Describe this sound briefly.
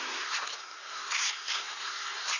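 Chain links clinking and metal clanking in many irregular sharp knocks, over a steady hum.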